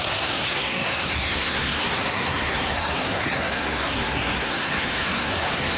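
Steady rushing splash of water pouring from an inlet pipe into a swimming pool, with a low uneven rumble underneath.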